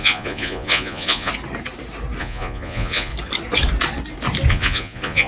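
Close-miked chewing of octopus and rice cakes: irregular wet clicks and smacks of the mouth, a few every second, with no steady background.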